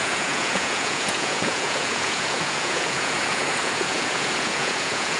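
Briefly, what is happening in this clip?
Shallow rocky river rushing over boulders in small rapids: a steady rush of white water.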